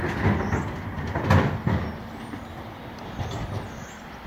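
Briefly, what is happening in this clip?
A refuse lorry's engine running at a distance, a steady low hum in the street.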